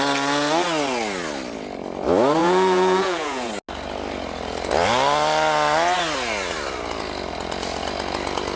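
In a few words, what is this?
chainsaw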